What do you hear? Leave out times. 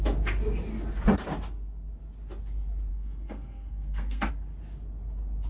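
Electric multiple unit standing at a station platform: a steady low hum from its on-board equipment, with a series of sharp clicks and knocks.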